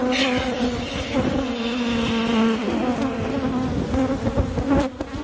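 A swarm of angry Africanized honey bees (killer bees) buzzing close around the microphone: a loud, steady hum whose pitch wavers, from defensive bees stirred up by alarm pheromone. In the first two seconds or so, a can of expanding spray foam hisses as it is injected into the hive's opening in the tank.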